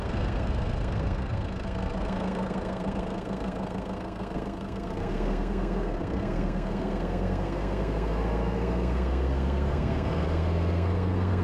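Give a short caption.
Engine of a vehicle running as it drives slowly along a road.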